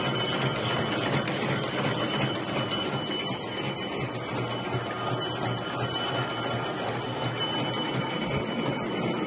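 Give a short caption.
Double-twist barbed wire machine running steadily.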